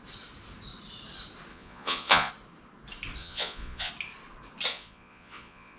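Sharp clicks and clinks of small metal parts and tools being handled while taking the carburettor off a boat engine, about eight scattered over a few seconds, the loudest a little past two seconds in.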